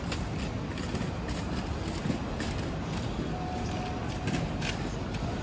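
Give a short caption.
City street ambience: a steady rumble of traffic.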